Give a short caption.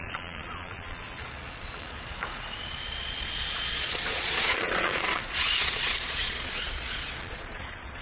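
HSP 94123 1/10 brushless RC drift car's electric motor whining up and down in pitch as it drives and slides on asphalt, over a steady low rumble. There are two louder rushing bursts.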